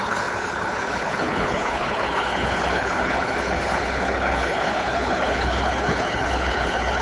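Radio-controlled scale model trucks running: a steady mechanical hum with a faint high whine over it.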